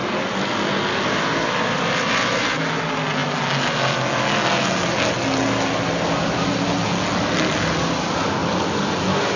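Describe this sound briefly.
Super Truck race engines running hard as the trucks race around the oval, several engines overlapping with notes rising and falling as they pass.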